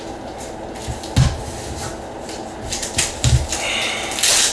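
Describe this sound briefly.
Trading cards being handled and flipped through by gloved hands: scattered card rustles and clicks.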